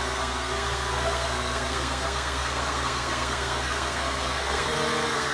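Hexarotor's electric motors and propellers running, a steady whir made of several tones over a hiss. Near the end the tones shift in pitch as the motor speeds change.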